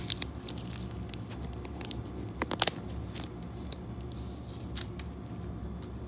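Light handling noises: scattered faint clicks and rustles, with a sharper double click about two and a half seconds in, over a low steady hum.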